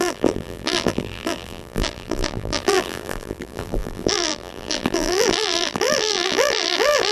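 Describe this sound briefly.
Squeaker in a squeaky dog frisbee being chewed by a puppy.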